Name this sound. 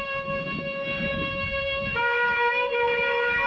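bicycle brake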